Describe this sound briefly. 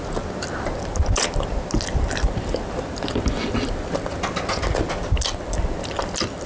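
A person chewing food while eating by hand, with irregular wet clicks and smacks throughout.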